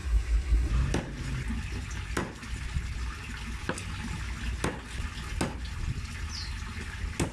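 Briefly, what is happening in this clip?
Cleaver chopping a raw whole chicken into pieces on a wooden chopping block.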